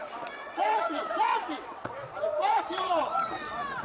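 Loud shouting voices across an outdoor football pitch during play: several short calls one after another, the last one falling sharply in pitch near the end.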